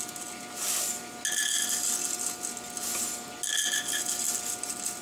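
Dry rolled oats pouring from a glass jar into a plastic measuring cup over a glass bowl: a rustling hiss in three pours, with light clinks of cup and glass at the start of the later ones.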